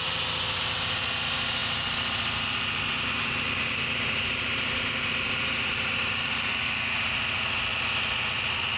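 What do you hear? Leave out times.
Doosan diesel engine of a tracked excavator idling steadily, heard close up in the open engine bay.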